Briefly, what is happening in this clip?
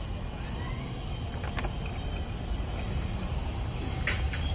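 Outdoor ambience over a steady low rumble, with a few short chirping calls and several sharp clicks.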